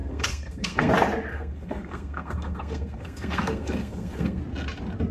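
Handling noises from lifting an ice maker's evaporator and its refrigerant tubing out of the cabinet: scattered light knocks and scrapes, the loudest a brief scrape a little over half a second in, over a steady low hum.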